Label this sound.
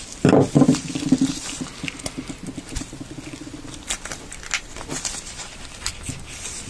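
rotary tool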